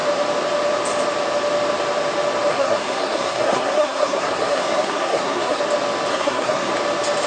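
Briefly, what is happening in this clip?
Arc welding of stainless steel from an inverter welder: a steady hum with a constant whine over it, and a few short bursts of arc hiss.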